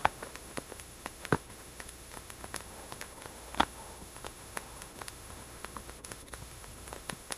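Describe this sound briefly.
Small wood campfire crackling.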